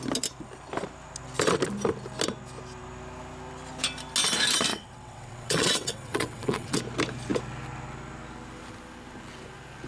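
Galvanized steel hurricane-tie brackets clinking and rattling against each other in plastic tubs as a hand picks through them. This comes in several short clatters, with a longer rattle about halfway through. A steady low hum runs underneath.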